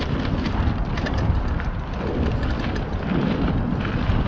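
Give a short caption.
Mountain bike riding fast down a dirt trail covered in dry fallen leaves: tyres rolling and crackling over leaves and dirt, with frequent rattles and knocks from the bike over bumps. Wind rushes over the microphone throughout.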